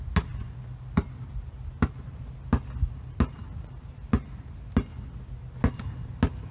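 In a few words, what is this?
basketball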